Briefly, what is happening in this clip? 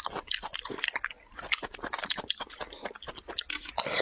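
Close-miked biting and chewing of juicy, dark-skinned thawed frozen pears: a dense run of quick wet clicks and smacks, broken by three louder, longer wet sounds.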